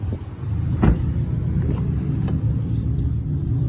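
Steady low rumble of a 2017 Chevrolet Malibu idling, with one sharp knock about a second in and a few fainter clicks after it.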